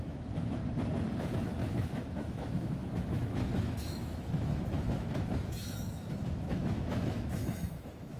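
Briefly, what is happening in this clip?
Freight cars of a Norfolk Southern train rolling over a railroad diamond.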